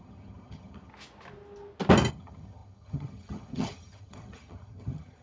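A house's front door shutting with one loud thud a little over one and a half seconds in, followed by several lighter knocks and thuds.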